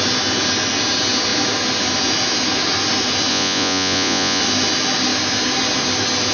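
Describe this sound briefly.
Steady hum and hiss of running machinery, with a constant low drone.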